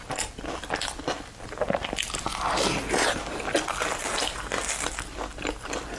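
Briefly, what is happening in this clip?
Close-miked eating: a crusty twisted bread loaf being bitten and chewed, with many sharp, irregular crunches.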